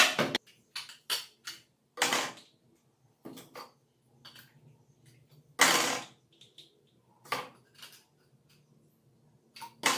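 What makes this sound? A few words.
metal parts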